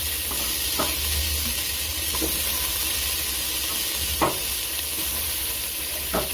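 Chopped tomatoes frying in hot sesame oil and ghee with browned onions in a large aluminium pot, a steady sizzling hiss with a few light knocks.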